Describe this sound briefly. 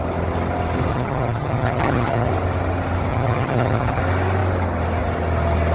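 Truck engine running as it crawls over a rough, rocky dirt road.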